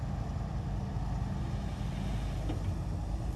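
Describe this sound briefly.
Heavy diesel earthmoving machinery running with a steady low engine drone.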